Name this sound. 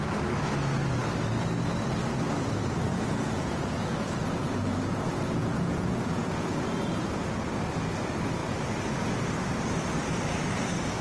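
traffic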